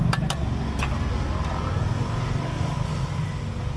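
Steady low rumble of passing road traffic, with three sharp clinks of a metal ladle and aluminium pot lid in the first second.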